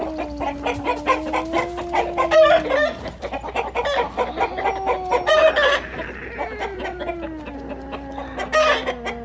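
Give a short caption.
Rooster clucking agitatedly in rapid runs.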